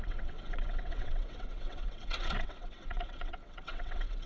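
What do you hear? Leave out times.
Minibike coasting downhill with its engine dead and chain removed: tyres crunching over loose gravel and the unsuspended frame rattling, with sharp knocks over bumps.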